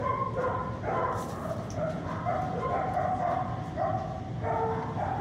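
Dog barking repeatedly, a steady run of short barks about two or three a second.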